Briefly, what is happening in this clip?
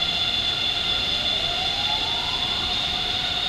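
Rainforest ambience: a steady chorus of high-pitched insect drones.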